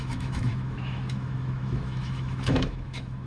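Kitchen knife clicking and knocking on a wooden cutting board while a rockfish is gutted, with one loud knock a little under three seconds in. A steady low hum runs underneath.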